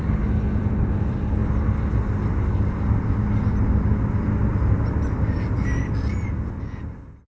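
Outdoor rumbling noise with a steady low hum, and a few short bird calls about five to six and a half seconds in; it fades out and drops to silence near the end.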